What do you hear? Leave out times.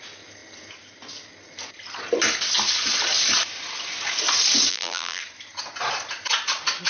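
Kitchen tap running into a metal bowl of beef tripe in a stainless steel sink.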